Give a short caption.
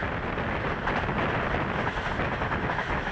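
Steady rush of wind at the open window of a passenger coach running at speed, buffeting the microphone over the rumble of the train's wheels on the rails.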